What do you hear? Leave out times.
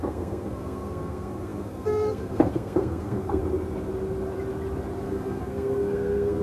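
Train running along the rails, heard from the cab: a steady rumble with occasional sharp clicks from the track.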